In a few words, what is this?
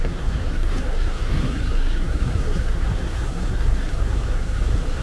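ambient rumble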